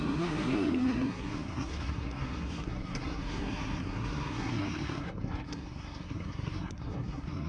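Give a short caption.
Dirt bike engine revving up and down on a motocross track, over a steady rushing noise, heard from a camera mounted on the rider's helmet or bike.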